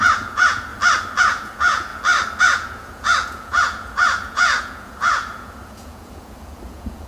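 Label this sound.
crow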